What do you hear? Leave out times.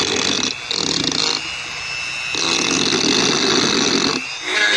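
Dremel rotary tool running with a high whine, its grinding bit cutting into the plastic dash trim to widen the cigarette-lighter opening. The grinding comes in loud bouts with short let-ups.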